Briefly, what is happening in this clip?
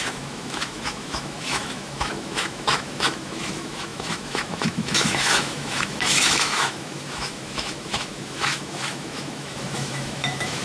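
Silicone spatula stirring and scraping crumbly pancake-mix and yogurt dough in a glass bowl: irregular crunching, scraping strokes.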